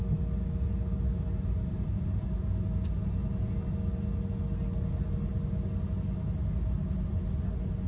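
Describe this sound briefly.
Jet airliner cabin noise while taxiing after landing: a loud, steady low rumble from the engines at idle and the aircraft rolling, with two steady humming tones over it.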